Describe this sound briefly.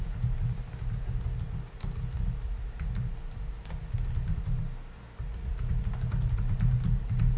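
Typing on a computer keyboard: a steady run of soft keystroke clicks with dull low thumps, pausing briefly a few times.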